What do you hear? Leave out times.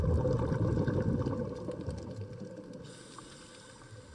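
Scuba diver breathing through a regulator underwater.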